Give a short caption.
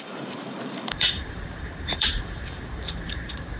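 Scattered small clicks and clinks of a precision screwdriver and tiny screws as a small camera housing is unscrewed and taken apart.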